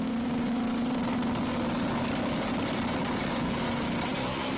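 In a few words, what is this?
race car engine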